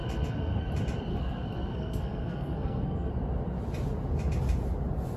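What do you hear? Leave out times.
Cabin noise of an electric commuter train slowing into a station: the steady rumble of wheels on rail.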